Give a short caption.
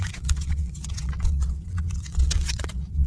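Scattered faint clicks and small taps of a precision screwdriver working the screws and metal shielding inside an open iBook G3 laptop case, over a low steady hum.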